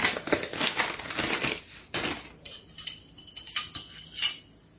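A clear plastic bag rustling and crinkling as small plastic toy ladders are handled, for about two seconds. Then a few light, scattered clicks and taps of the plastic pieces.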